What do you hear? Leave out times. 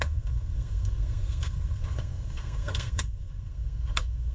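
A steady low rumble throughout, with scattered light clicks and taps of a plastic laptop casing being handled, closed and turned over.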